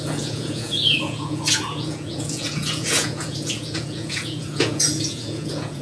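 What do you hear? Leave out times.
Eating sounds: fingers mixing rice on steel plates and chewing, heard as scattered small clicks and wet smacks over a steady low hum.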